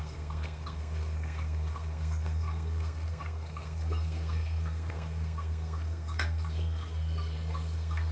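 Kitchen background: a steady low hum with light, even ticking about four times a second, and one sharp click about six seconds in.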